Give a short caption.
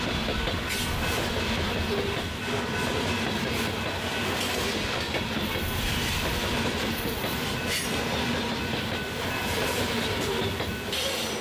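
A loaded coal train's cars rolling past close by: steady rumble and clickety-clack of steel wheels over the rail joints, with thin high ringing tones running over it.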